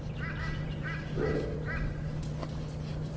Currumbin Waters QLD, Australia - Drawing sound maps
Under the play field shelter, children shut their eyes and listen to the sounds around them, then interpret the sounds they can hear into sound maps, drawing with pencils on paper. Listen out for the gecko and other sounds too!
Part of a September holiday 'Sounds in Nature' workshop run by Gabrielle Fry, teaching children how to use recording equipment to appreciate and record sounds in familiar surroundings. Recorded using a Rode NTG-2 and Zoom H4N.